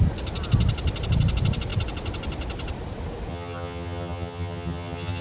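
Bull-headed shrike calling: a fast, high-pitched rattling chatter of about two and a half seconds, then a short burst of the same near the end.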